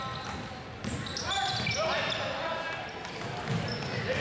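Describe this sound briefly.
Basketball game in a school gym: many spectators shouting and cheering over one another, and a ball bouncing on the hardwood floor.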